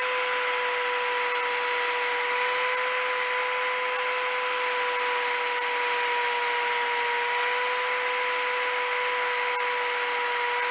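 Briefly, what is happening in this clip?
Electric drill spinning a small wire wheel brush against an ornamental metal corner piece, scrubbing dirt out of its cracks. The motor holds a steady whine over a scratchy hiss.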